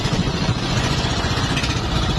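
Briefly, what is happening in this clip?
Outrigger fishing boat's engine running steadily under way, mixed with wind and choppy sea noise. The boat is pushing against a strong monsoon wind.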